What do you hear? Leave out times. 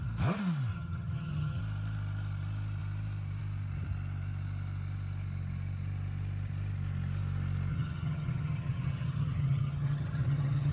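Suzuki GSX-S1000 Z's inline-four engine idling steadily.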